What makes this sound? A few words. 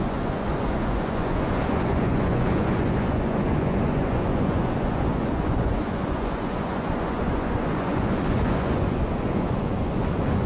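ocean waves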